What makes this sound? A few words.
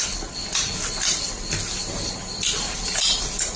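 chewing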